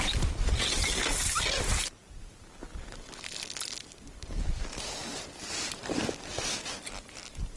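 Hand ice auger grinding and crunching through lake ice, stopping abruptly about one and a half seconds in. Then softer, scattered crunching and scraping of ice chips around the fresh hole.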